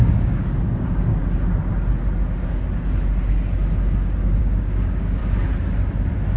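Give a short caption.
Steady low rumble of a vehicle in motion, with wind buffeting the microphone.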